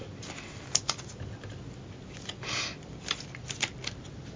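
Trading cards and their packaging being handled: a few faint clicks and one short soft rustle in the middle.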